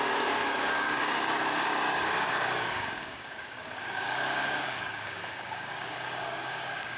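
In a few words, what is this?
vehicle engine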